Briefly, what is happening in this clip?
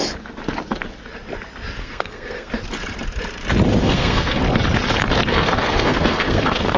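Specialized Fuse Comp 29 hardtail mountain bike rolling along a dirt trail: tyre crunch and clicking rattles from the bike.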